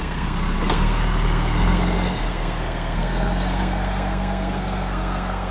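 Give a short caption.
Diesel engine of a JCB 3DX backhoe loader running steadily under load while it works its front bucket. Its level drops and comes back several times.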